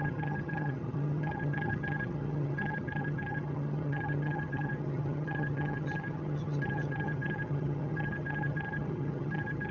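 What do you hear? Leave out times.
Cockpit aural alert of a Pilatus PC-12 NGX sounding over the steady drone of its turboprop engine.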